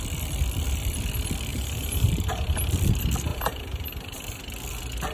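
A bicycle rolling along a tarmac road with a low, steady rumble of tyres and wind on a moving microphone, and a few faint ticks around the middle.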